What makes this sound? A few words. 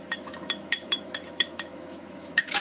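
spoon and plate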